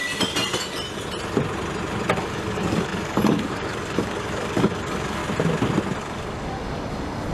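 Kerbside recycling lorry's engine idling steadily while plastic recycling boxes are emptied into its compartments: glass and cans clink near the start, then come several separate knocks of boxes and containers being handled.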